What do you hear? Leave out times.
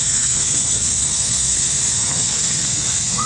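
Outdoor ambience: a steady high hiss.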